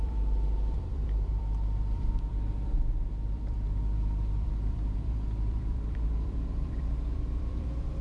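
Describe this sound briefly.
Steady low rumble of a car driving along a road, heard from inside the cabin, with a faint thin whine above it.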